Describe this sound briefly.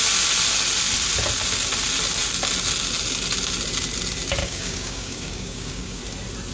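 Hot pancake griddle sizzling and hissing with steam as it is wiped with a paper towel and batter is ladled on; the hiss starts loud and slowly dies away.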